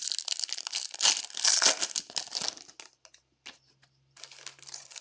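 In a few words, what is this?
card pack wrapper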